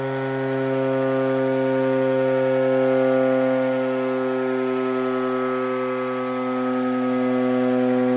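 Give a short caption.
Air raid siren sounding the nightly curfew warning: one long, unbroken wail whose pitch slowly sinks throughout.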